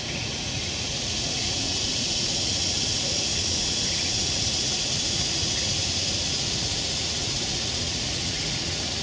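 Insects buzzing in a steady, high drone that swells about a second in and eases off near the end.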